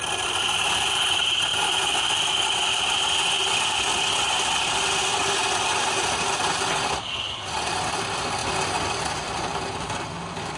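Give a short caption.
Wood lathe motor humming while a hand-held chisel cuts into a spinning palm-wood blank, a continuous scraping cut.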